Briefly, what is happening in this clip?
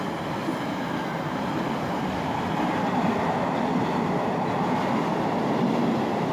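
A freight train passes at speed.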